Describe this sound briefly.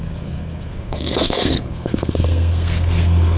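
Ginger kitten eating rice off a plastic plate.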